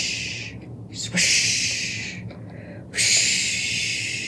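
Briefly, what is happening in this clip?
A person's voice making three breathy wind sounds, "whoosh, swish, swish": the first sweeps upward, and the last is long and fades away slowly.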